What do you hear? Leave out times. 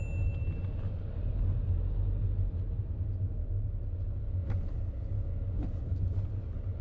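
Car driving away, heard from inside the cabin as a steady low engine and road rumble.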